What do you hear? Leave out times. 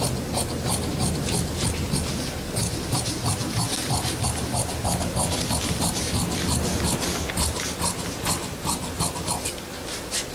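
Fabric shears cutting knit dress fabric along a paper pattern.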